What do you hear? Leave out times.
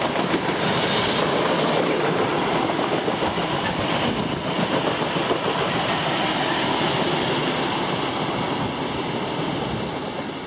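Freightliner Class 66 diesel locomotive passing at speed.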